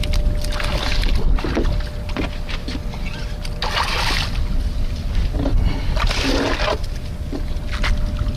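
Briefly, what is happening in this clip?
A hooked redfish splashing at the surface while being fought on rod and line.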